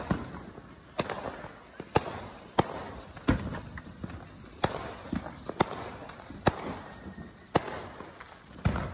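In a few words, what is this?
fireworks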